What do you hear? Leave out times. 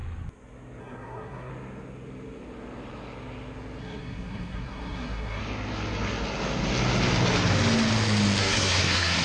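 Avro Lancaster bomber's four Rolls-Royce Merlin V12 piston engines passing low overhead.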